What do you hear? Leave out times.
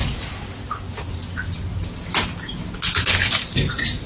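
Adhesive picture-hanging strips being unwrapped and their backings peeled: scattered small rustles, crinkles and clicks.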